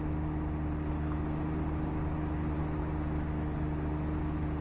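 Can-Am Ryker three-wheeled motorcycle's engine running at a steady cruising speed, a constant drone of unchanging pitch, with wind and road noise.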